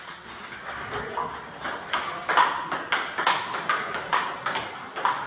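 Table tennis rally: the ball clicks off the rackets and bounces on the Yinhe table in quick, slightly uneven succession, about two to three clicks a second.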